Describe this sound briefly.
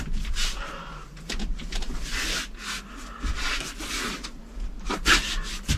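Vinyl floor planks being handled and pressed into place on a van floor: scattered knocks and thumps with scraping and sliding in between.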